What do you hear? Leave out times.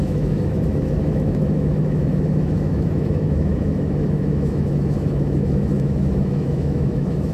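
Steady drone of a car driving at a constant speed, engine and tyre noise heard from inside the cabin.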